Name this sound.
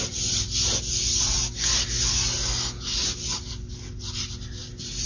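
charcoal on paper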